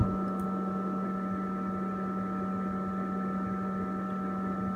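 A sharp click near the start as a TP-Link TL-PA211 powerline adapter is plugged into the wall socket, then a steady electrical hum carrying a few fixed tones.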